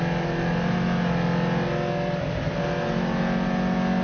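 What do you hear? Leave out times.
Matra Jet 6's Renault Gordini 1296 cc four-cylinder engine heard from inside the cockpit.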